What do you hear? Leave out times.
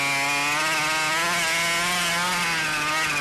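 Two-stroke petrol engine of a 1/5-scale Baja RC buggy, heard from a camera mounted on the car, revving up and down again and again as it drives.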